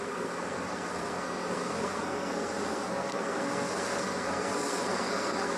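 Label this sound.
rail motorcar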